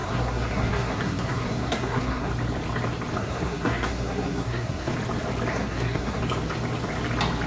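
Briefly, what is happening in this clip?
Pastries shallow-frying in hot oil in a wok: a faint, steady sizzle with scattered crackles, and now and then a light click of metal tongs against the pan.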